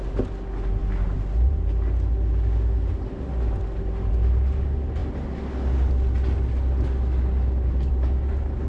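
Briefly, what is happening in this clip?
Vehicle driving along a muddy dirt trail: engine and tyre rumble under a steady hum, with wind buffeting the microphone in uneven low gusts.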